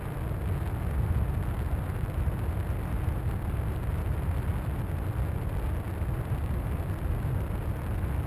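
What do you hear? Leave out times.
Steady wind rush over a camera mounted on a Skywalker 1900 RC plane in flight, heaviest in the low end.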